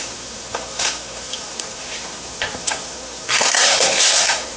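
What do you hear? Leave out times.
Plastic bag of shaved Parmesan cheese being handled and opened: crinkling rustles in a few short bursts.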